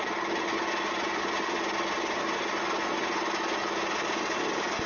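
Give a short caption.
Kenwood Chef stand mixer from the 1960s running with its beater turning and no bowl fitted.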